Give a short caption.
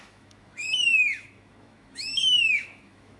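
Very young kitten mewing.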